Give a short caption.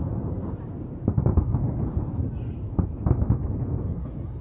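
Aerial fireworks display with shells bursting in rapid succession: sharp bangs and deep booms over a continuous low rumble.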